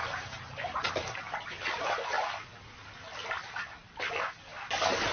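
Water splashing and sloshing, with a louder rush of noise starting near the end.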